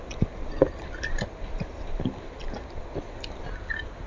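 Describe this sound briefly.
Close-up eating sounds: a person chewing and tearing meat off a large beef rib, with irregular wet smacks and clicks.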